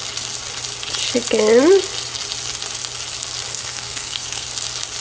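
Chicken breast sizzling steadily in oil in a nonstick frying pan, with small scattered pops.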